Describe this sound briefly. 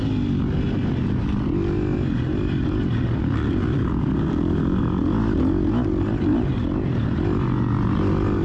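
GasGas EX 250F dirt bike's single-cylinder four-stroke engine running hard under load, revving up and down as the rider works the throttle and gears.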